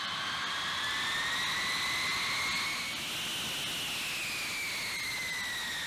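B-52 bomber's jet engines running with a loud turbine whine over a rushing roar; the whine rises in pitch for about three seconds, then slowly falls.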